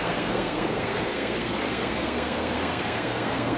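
Steady rushing hiss of water spraying, as from a wash hose or pressure-washer jet, with a low hum underneath.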